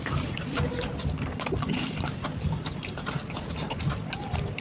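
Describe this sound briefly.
Close-miked eating sounds: a person chewing and smacking their lips over mouthfuls of blended fava bean mash (ful) and flatbread, a continuous run of irregular clicks and smacks.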